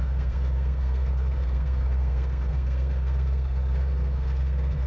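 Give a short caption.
Side-loader log truck's engine idling steadily.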